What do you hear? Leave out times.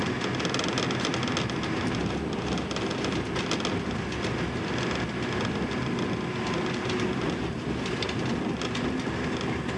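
Diesel railcar running along the track, heard from inside the driver's cab: a steady drone of engine and wheels on rail, with a few sharp clicks from the wheels.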